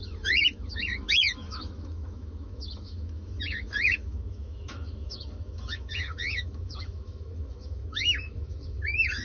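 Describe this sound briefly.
Cockatiels calling: short chirps and squawks at irregular intervals, some sliding up and down in pitch, over a steady low hum.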